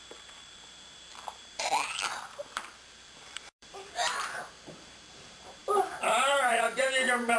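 A person whimpering and whining in protest at a swallow of bad-tasting medicine: short whines about one and a half and three and a half seconds in, then a longer, wavering wail near the end.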